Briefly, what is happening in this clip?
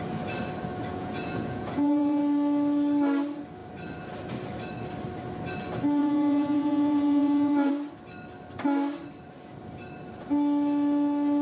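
EMD GP9 locomotive's air horn sounded from inside the cab in the grade-crossing pattern: two long blasts, one short, one long.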